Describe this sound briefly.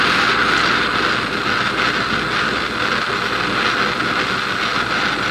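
Handheld gas torch burning with a steady hiss as its flame is held on silver in a plaster of Paris mold to melt it.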